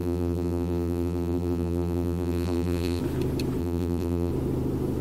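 Car engine idling steadily at about 750 rpm, heard from inside the cabin, its idle settled down as it warms after a cold start at −12 °C. A few faint clicks about two and a half seconds in.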